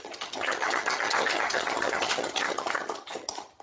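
Audience applauding: a dense patter of many hands clapping that swells within the first second and fades away near the end.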